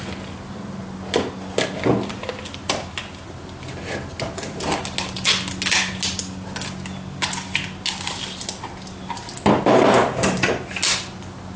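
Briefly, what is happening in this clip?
Packing tape being pulled off the roll and torn, in sharp loud rips that come in clusters.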